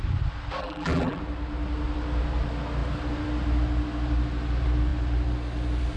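A single sharp bang about a second in, then a steady low mechanical hum with one held tone.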